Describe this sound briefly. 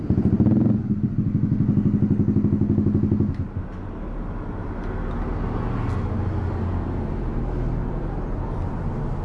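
Honda CB150R's single-cylinder engine running as the bike rides in and slows to an idle.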